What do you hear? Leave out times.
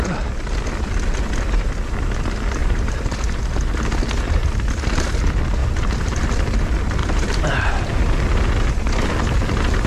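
Mountain bike rolling fast down a rocky dirt singletrack: steady rumble of wind buffeting the microphone over tyre noise on dirt and loose rock, with frequent small knocks and rattles from the bike over rough ground.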